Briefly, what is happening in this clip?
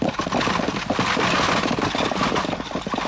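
Horses' hooves beating fast and densely on dry ground as a horse-drawn war chariot goes past, many hoofbeats overlapping.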